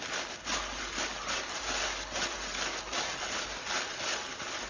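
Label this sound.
tissue paper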